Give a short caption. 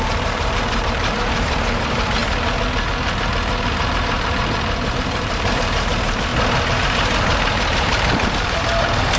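Massey Ferguson 135's 2.5-litre three-cylinder Perkins diesel engine running steadily.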